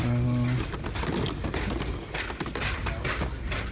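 A short, low, steady hum from a man's voice lasting about half a second near the start, followed by light clicks and rustles of cardboard toy boxes being handled on the shelf.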